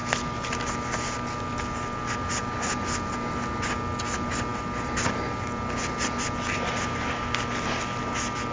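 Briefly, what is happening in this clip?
Paper shop towel rubbing over a plastic air filter cage, a faint, irregular dry rustling and scuffing as the cage is wiped dry of contact cleaner, over a faint steady hum.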